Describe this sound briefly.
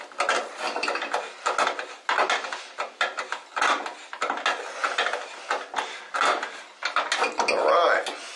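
A hand nut driver turning screws back into a high bay light fixture's housing, with many small metallic clicks, scrapes and clatters as the parts are handled on a table.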